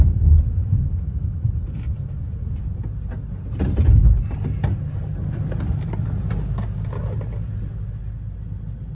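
A 20-foot box truck's engine running low and steady as the truck rolls slowly, heard from inside the cab. Two dull knocks sound, one right at the start and one about four seconds in.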